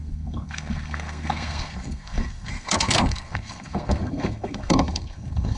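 Water splashing and knocking against the boat's side as a hooked pike thrashes at the boat while being landed, with two loud bursts about three and five seconds in.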